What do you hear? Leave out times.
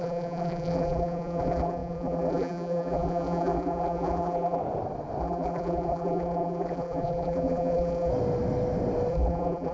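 Yamaha XJ6's 600 cc inline-four engine running under way on the road.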